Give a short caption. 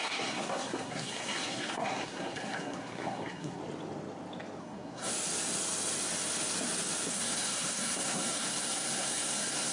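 Kitchen tap running into a sink to rinse the salt out of soaked daikon and carrot for pickles.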